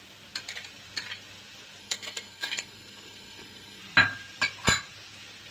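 Metal spoon clinking and scraping against a frying pan while tomato paste is stirred into frying onions and minced meat, over a faint sizzle. Light clicks come every so often, and the loudest knocks, one of them briefly ringing, come about four to four and a half seconds in.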